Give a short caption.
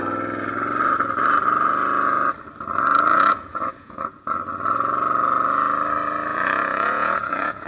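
Can-Am ATV engine revving hard as the machine churns through a deep mud hole.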